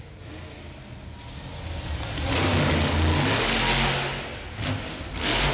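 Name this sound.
monster truck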